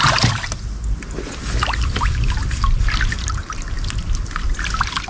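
Canoe paddle strokes: water splashing and trickling off the paddle blade in short irregular spurts, over a low steady rumble.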